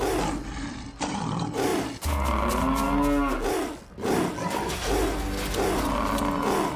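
Cattle moos and bellows follow one after another with no gap, with tiger roars mixed in. There is one long moo about two and a half seconds in.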